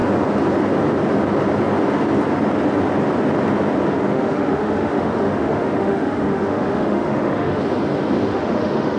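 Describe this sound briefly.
Laminar flow hood's blower fan running with a steady hum. A few light clicks of glassware and tubes being handled.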